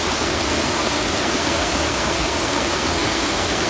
waterfall
Zoom H2n MS+ XY+Spatial audio